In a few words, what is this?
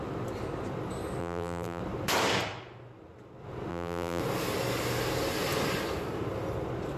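revolver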